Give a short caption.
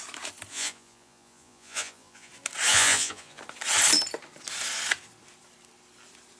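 Leather lace being pulled through the lacing holes of a baseball glove during relacing. A few soft rustles come first.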